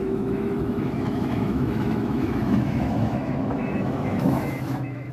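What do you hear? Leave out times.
JCB 3DX backhoe loader's diesel engine working under load while its front bucket levels soil, the engine note rising and falling.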